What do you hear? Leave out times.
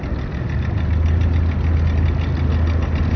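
Motorboat engine running steadily under way.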